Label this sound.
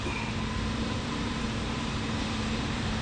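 air conditioning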